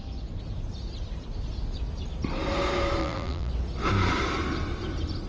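An elderly man breathing heavily: two long, noisy breaths about a second apart, the second starting with a sharper intake.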